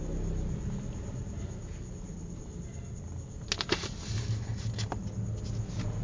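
A low, steady rumble in the background. About four seconds in comes a short flurry of clicks and paper rustling as a hand reaches in and the kitten's paws move on the paper sheets, with a few scratches after.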